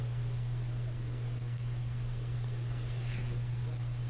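Two quick computer mouse clicks about one and a half seconds in, over a steady low hum. A brief soft rustle comes about three seconds in.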